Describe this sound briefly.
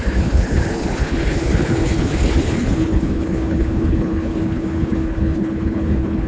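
Newag Impuls 45WE electric multiple unit drawing into the platform and slowing.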